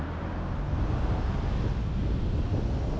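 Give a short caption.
A vehicle passing by on the street.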